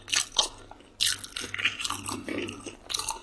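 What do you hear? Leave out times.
A person chewing and biting pork head sausage close to the microphone: faint, irregular mouth noises with short gaps between chews.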